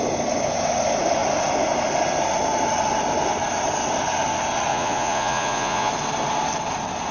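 Case IH Magnum tractor running under load as it pulls a drag-hose manure application toolbar past close by, a loud steady engine-and-machinery noise that eases slightly near the end as it moves away.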